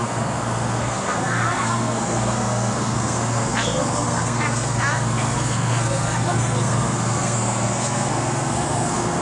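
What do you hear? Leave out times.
Steady road traffic noise with a constant low hum underneath, unbroken throughout.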